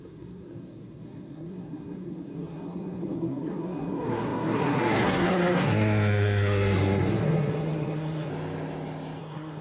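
Evektor Harmony light sport aircraft's Rotax engine and propeller at takeoff power, passing low by: the drone swells to its loudest a little past halfway, drops in pitch as the aircraft goes by, then fades away.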